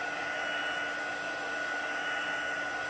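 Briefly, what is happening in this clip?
Handheld craft heat gun running steadily, a fan blowing air with a steady whine on top, heat-setting chalk paste.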